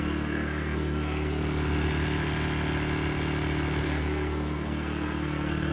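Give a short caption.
Sportsman 1000-watt inverter generator running steadily, freshly started and nice and quiet.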